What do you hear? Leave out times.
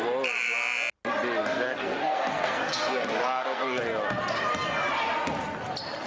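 Basketball bouncing on a hardwood gym floor amid overlapping voices and shouts from players and spectators, echoing in a large gym.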